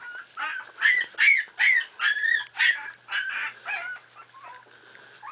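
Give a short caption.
Miniature pinscher puppies, about four and a half weeks old, whimpering and yipping as they play-wrestle. Many short high-pitched cries overlap.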